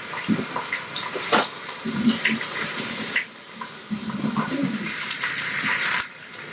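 Kitchen sink faucet running as hands are rinsed under it, in two spells with a short break between; the second spell is louder and shuts off suddenly near the end.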